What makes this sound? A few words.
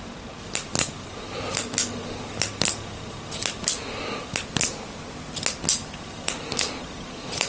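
hand clicks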